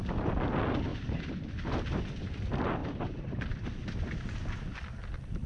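Downhill mountain bike running fast over a rough dirt trail, heard from a helmet-mounted camera: heavy wind buffeting on the microphone over the rattle and clatter of the bike and tyres. There are two louder rushing swells, about half a second and about three seconds in.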